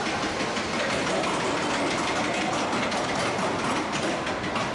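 Roller coaster train running along its track: a steady rattling clatter of wheels and car, with fast repeated clicks.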